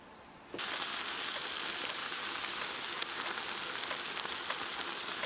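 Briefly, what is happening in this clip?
Beef frying on an electric hot plate.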